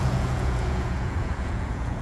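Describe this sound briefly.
Road traffic passing through an intersection: car engines and tyre noise as a steady rumble.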